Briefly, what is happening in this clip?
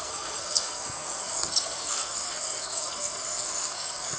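Insects chirping, cricket-like, with short high chirps repeated over and over above a steady soft hiss. Faint scattered clicks sound now and then.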